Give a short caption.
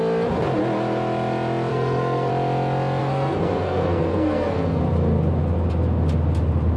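A 2005 Pontiac GTO's 6.0-litre LS2 V8, with an aftermarket cam and running on E85, launching at full throttle for a quarter-mile drag pass, heard from inside the cabin.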